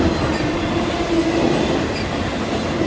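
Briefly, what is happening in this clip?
Intermodal container well cars of a freight train rolling past: a steady rumble and clatter of steel wheels on the track, with short squealing tones from the wheels coming and going.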